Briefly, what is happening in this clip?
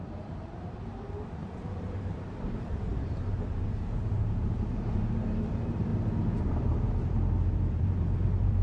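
London bus in motion, heard from on board.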